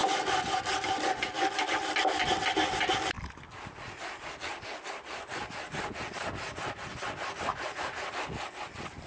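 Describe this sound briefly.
A kitchen sponge scrubbing rapidly back and forth, first over the washing machine's plastic outer tub.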